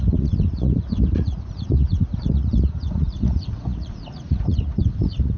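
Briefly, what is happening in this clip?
Irregular rustling and bumps of gloved hands working a fine-toothed metal flea comb through a dog's coat close to the microphone, with rapid high chirping of birds throughout.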